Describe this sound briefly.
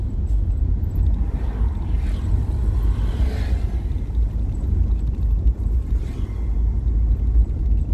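Steady low rumble of a car driving on an asphalt road, heard from inside the cabin.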